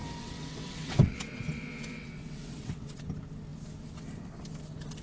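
Automatic tunnel car wash heard from inside the car: water spraying over the car and wash machinery running. A sharp knock comes about a second in, followed by a short high squeal and a few scattered clicks.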